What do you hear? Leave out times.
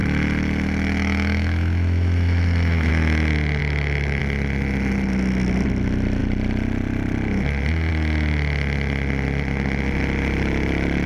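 Onboard sound of a KTM supermoto's single-cylinder four-stroke engine ridden hard: the engine note climbs and drops again and again as the rider accelerates, shifts and rolls off for corners.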